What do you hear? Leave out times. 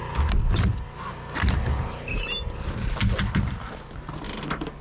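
Footsteps and heavy thumps.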